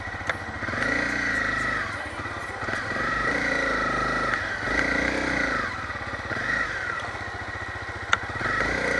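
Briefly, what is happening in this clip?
Motorcycle engine running while riding, its pitch rising and falling with the throttle.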